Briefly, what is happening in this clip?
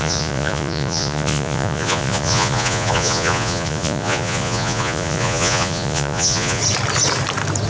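Hands squeezing and crumbling lumps of soft wet sand in a basin of foamy water: wet crackling, sloshing and splashing.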